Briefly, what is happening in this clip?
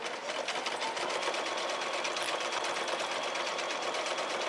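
Domestic sewing machine stitching through a quilt block.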